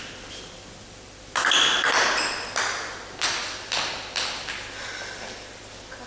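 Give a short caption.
Table tennis ball clicking off the rubber-faced bats and the table in a rally.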